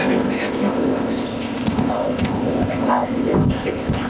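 Distant shouts and calls from players and onlookers across an open football pitch, with two sharp thuds of the ball being kicked about two seconds in.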